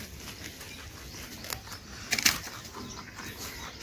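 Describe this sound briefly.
Rabbits chewing carrots and carrot tops: faint, irregular crunching clicks and leaf rustling.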